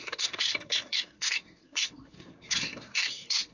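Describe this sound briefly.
Parrot chicks giving harsh, raspy food-begging calls while being hand-fed from a syringe.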